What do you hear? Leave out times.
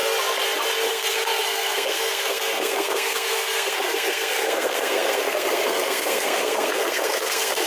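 Cardboard box and plastic packaging handled by hand.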